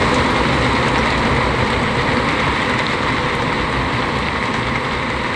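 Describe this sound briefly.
Steady rain-like hiss with faint scattered ticks, slowly fading out.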